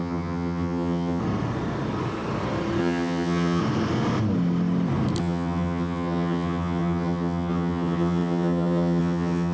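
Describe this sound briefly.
Porsche Cayman GT4's naturally aspirated flat-six running steadily at light load on a slow downhill drive, heard from inside the car over road and tyre noise.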